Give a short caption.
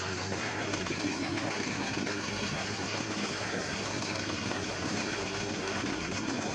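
Diesel engines of hydraulic crawler excavators running steadily while digging, a continuous even drone.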